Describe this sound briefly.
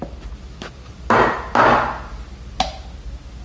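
Stainless steel milk pitchers handled during milk frothing.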